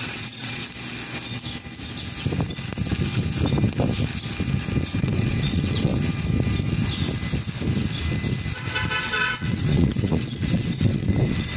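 Stick-welding arc crackling steadily as the electrode burns along a weld on heavy steel. A brief horn-like tone sounds about eight and a half seconds in.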